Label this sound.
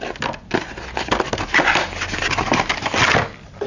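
foil wrapper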